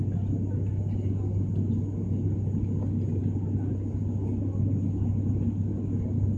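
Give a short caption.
Steady drone of a turboprop airliner's engines and propellers heard from inside the cabin in flight, with a strong low hum.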